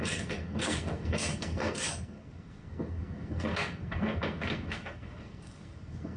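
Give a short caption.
Hand screwdriver turning a screw into the RC plane's fuselage.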